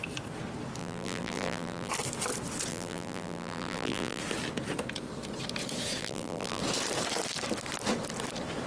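Plastic bubble wrap and packaging crinkling as it is handled, with scattered light clicks and knocks, loudest a little past halfway and again near the end.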